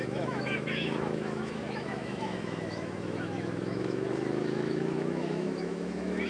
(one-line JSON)
{"title": "Oyonnax, France - Lac Genin (Oyonnax - Ain)", "date": "2022-08-28 13:30:00", "description": "Lac Genin (Oyonnax - Ain)\nDernier week-end avant la rentrée scolaire\nLe soleil joue avec les nuages, la température de l'eau est propice aux baignades\nla situation topographique du lac (dans une cuvette) induit une lecture très claire du paysage sonore.\nZOOM F3 + Neuman KM184", "latitude": "46.22", "longitude": "5.70", "altitude": "841", "timezone": "Europe/Paris"}